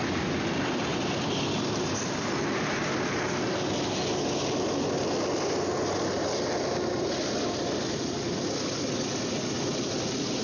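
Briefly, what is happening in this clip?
Freight train of coal hopper cars rolling past, with a steady rhythmic clickety-clack of wheels over the rail joints and some wheel squeal.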